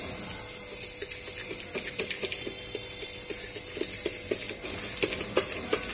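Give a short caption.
Fingertips patting and pressing soft dough flat on a wet plastic sheet over a steel plate: faint, quick, irregular taps and light plastic crinkles over a steady faint hiss.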